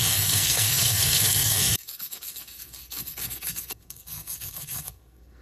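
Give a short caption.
Quick, rhythmic scrubbing strokes of an abrasive pad on a steel bolt, rubbing off its black finish down to bare metal.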